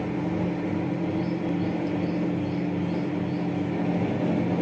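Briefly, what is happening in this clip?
A steady low mechanical hum, like a small motor or appliance running, with a couple of faint clicks.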